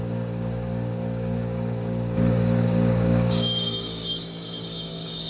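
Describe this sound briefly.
Bench grinder motor running with a steady hum while a steel tube is pressed against its wire wheel to strip paint.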